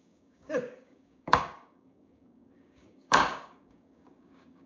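Three short wooden knocks spread over a few seconds, the last the loudest: mitred wood trim strips being set down and pressed into place on a wooden cabinet door.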